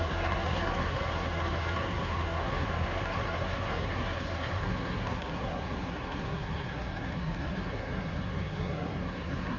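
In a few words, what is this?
tractor engine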